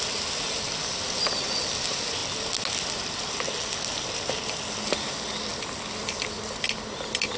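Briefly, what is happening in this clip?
Food sizzling in hot oil in a small frying pan, with occasional sharp taps and scrapes of stirring.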